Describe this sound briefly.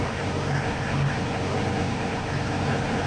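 Light aircraft's propeller engine running at a steady cruise, a loud drone heard inside the cabin.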